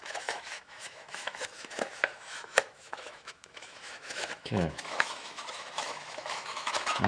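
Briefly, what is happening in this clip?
Thick origami paper crinkling and rustling in irregular crackles as hands fold and press a densely pre-creased sheet into its twist pattern.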